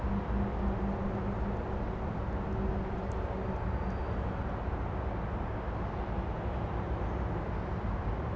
marienborn: gedenkstätte deutsche teilung - borderline: memorial of the german division
formerly border checkpoint helmstedt marienborn named "grenzübergangsstelle marienborn" (border crossing Marienborn) by the german democratic republic
borderline: may 9, 2011